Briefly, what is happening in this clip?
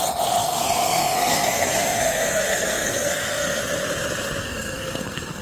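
Hot coffee being poured through a strainer into a container.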